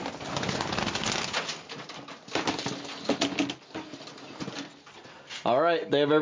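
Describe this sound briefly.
Young male coturnix quail being handled into a wire cage: scattered clicks and knocks of the cage and carrier, wingbeats, and soft quail calls.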